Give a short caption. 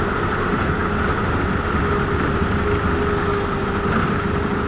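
Inside an Ikarus city bus on the move: steady engine and road noise.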